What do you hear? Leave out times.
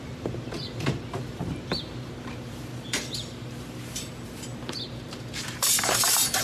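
Handling noise as a Honda HRX217 lawn mower is lifted out of its cardboard shipping box and the empty box is stood on end on concrete: scattered knocks and clatter.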